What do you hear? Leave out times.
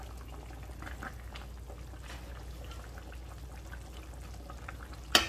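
Chicken pieces simmering in paksiw sauce in a pan, bubbling steadily, while metal tongs clink against the pan and meat a few times.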